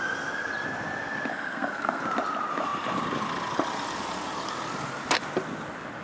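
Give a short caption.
Ambulance siren sounding the slow wail.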